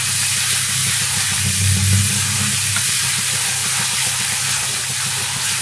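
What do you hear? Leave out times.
Minced garlic sizzling in melted butter in a pan, stirred steadily with a wooden spoon.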